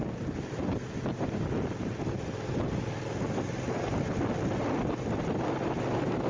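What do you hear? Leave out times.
Wind buffeting the microphone over the running V-twin engine of an Aprilia Caponord 1200 motorcycle cruising at about 30–37 km/h, a steady loud rushing noise.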